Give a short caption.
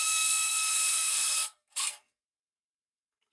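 Cordless drill boring a hole into aluminium.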